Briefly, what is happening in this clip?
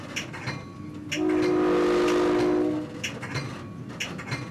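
Commuter train horn blowing from the front of the train.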